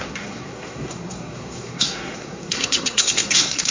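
Steel screwdriver bit dragged through the slot of a plastic magnetizer/demagnetizer block to demagnetize it: a couple of faint clicks, then a quick ratcheting run of small clicks for about a second near the end.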